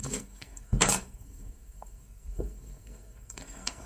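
A few brief knocks and clicks of things being handled on a wooden workbench, the loudest about a second in, with smaller ones later.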